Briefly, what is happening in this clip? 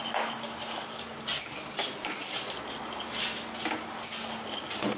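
Plastic toy maracas shaken and a toy drum tapped by hand, in irregular rattles and knocks with no steady beat.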